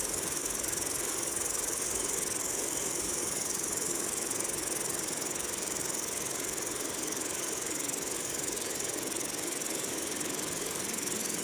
Hinterthal, Austria - Dusk insects, cows and cars
In a meadow above the town of Hinterthal. Nice insects, cowbells, and at the end some passing cars on the road below. Telinga stereo parabolic mic with Tascam DR-680mkII recorder.